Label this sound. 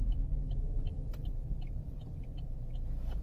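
car interior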